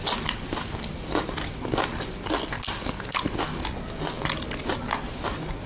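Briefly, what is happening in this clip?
A man eating chicken biryani by hand, close to the microphone: chewing mouthfuls, with many short sharp mouth clicks and smacks scattered throughout.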